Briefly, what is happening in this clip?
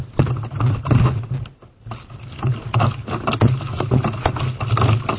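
Water splashing and slapping against an inflatable kayak's hull while it is paddled, a dense, continuous patter of small knocks and splashes.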